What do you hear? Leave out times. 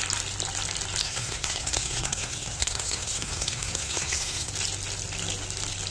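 Battered chicken strips frying in hot oil in a steel wok: dense, steady crackling and sizzling.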